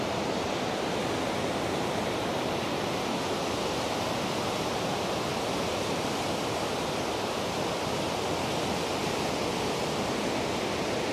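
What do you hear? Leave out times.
Steady rush of white-water rapids: the Waikato River pouring through the narrow rock chasm of Huka Falls.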